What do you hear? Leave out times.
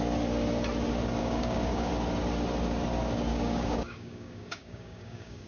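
Cooking in a stainless frying pan on a gas stove.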